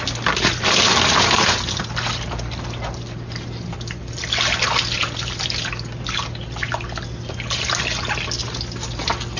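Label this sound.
water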